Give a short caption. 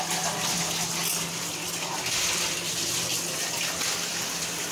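Steel kitchen utensils clattering and knocking against each other several times at a sink, over the steady rush of water from a tap.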